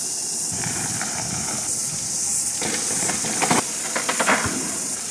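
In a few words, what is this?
insects; bike tyres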